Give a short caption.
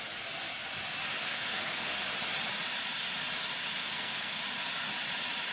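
Steam hissing steadily from GWR Modified Hall steam locomotive No. 6960 standing at the platform.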